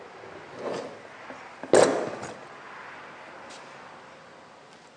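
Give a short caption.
Heavy steel steering-clutch parts clanking onto a steel shop cart.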